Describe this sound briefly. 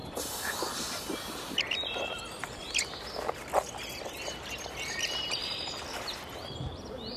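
Outdoor birdsong: birds chirping and calling over and over.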